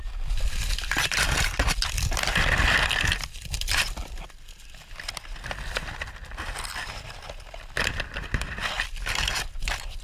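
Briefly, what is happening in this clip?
Dry leaves and twigs crinkling, crackling and rustling as hands crumple and arrange them into a fire lay, close to a wrist-mounted camera's microphone, with low handling rumble. The rustling comes in louder spells, and there are many short crackles throughout.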